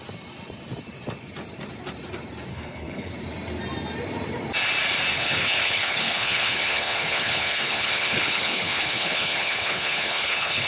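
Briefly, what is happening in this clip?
Angle grinder grinding the steel arm of a truck differential spider shaft held in a lathe chuck.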